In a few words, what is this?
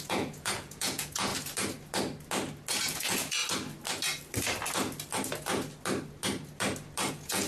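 hammer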